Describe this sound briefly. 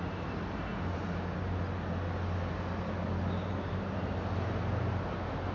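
Steady low engine drone over a constant outdoor rumble like distant traffic.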